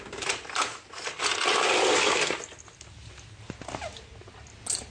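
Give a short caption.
A glass sliding door rattling and scraping in three rough bursts as a dog paws at the glass.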